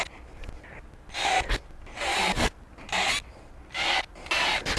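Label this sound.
rubbing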